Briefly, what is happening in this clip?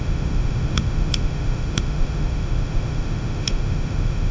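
Computer mouse clicking: a dozen or so faint, sharp single clicks at uneven intervals.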